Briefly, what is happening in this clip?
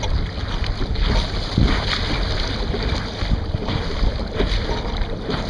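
Wind buffeting the microphone and water splashing and rushing against the bow of a Sunfish sailboat moving under sail.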